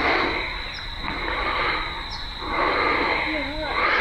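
Water swishing and lapping around the legs of someone wading slowly through a shallow creek, in soft swishes about a second apart.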